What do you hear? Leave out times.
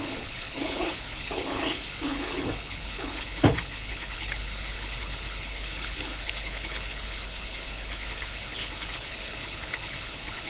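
Puppies at play.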